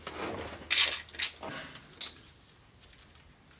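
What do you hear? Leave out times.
Small metal parts and tools clinking and rattling as air brake line fittings are handled by hand.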